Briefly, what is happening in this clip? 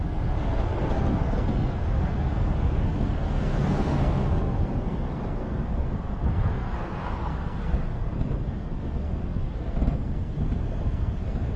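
A car driving.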